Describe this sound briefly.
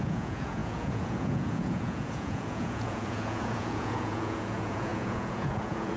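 City street traffic: a steady wash of road noise from passing cars, with the low hum of running engines.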